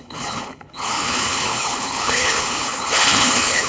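Cordless drill boring a hole through a clear plastic jar: the motor starts about a second in and runs steadily, its pitch rising and falling, and gets louder near the end.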